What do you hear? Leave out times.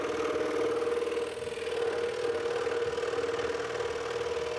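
Axminster Trade scroll saw running, its reciprocating blade cutting through a thick block of wood: a steady hum with one strong tone.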